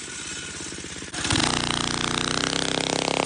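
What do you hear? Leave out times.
Predator 212 single-cylinder engine with a Stage 2 kit, on a small Chinese ATV, running and being throttled.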